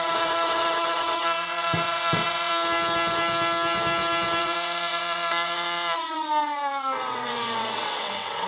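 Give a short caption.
Electric motor spinning a 3D-printed magnet rotor for a homemade magnetic induction heater, making a lot of noise.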